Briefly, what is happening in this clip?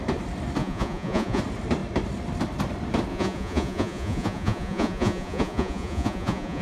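Sotetsu 8000-series electric train passing close by.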